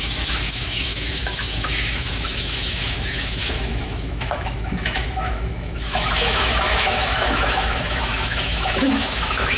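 Cooked lotus seeds and their liquid being ladled from a saucepan into a large pot of sweet soup: a soft splashing pour with a few light clicks, easing off briefly in the middle.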